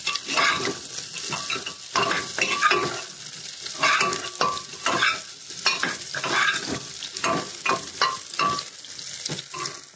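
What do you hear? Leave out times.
A metal ladle scraping and clanking against the sides of an aluminium pressure cooker as potatoes, onions and chilli are stirred while they fry in oil, with a sizzle underneath.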